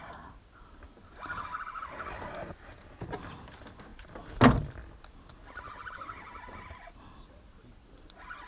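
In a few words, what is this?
fishing reel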